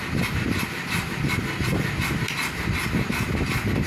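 Handling of a Winchester Model 1904 single-shot .22 rifle's bolt: irregular rubbing and scraping of hands on the metal and wood, with faint ticks and one sharp metallic click about halfway through.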